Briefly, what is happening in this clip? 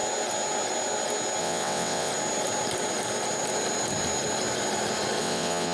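Tevo Black Widow 3D printer running while it prints a first layer: a steady whir of its cooling fans and the stepper motors moving the print head.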